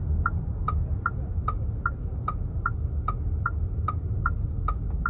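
A car's indicator ticking inside the cabin in an even tick-tock, about two and a half clicks a second with every other click sharper, over a low steady hum.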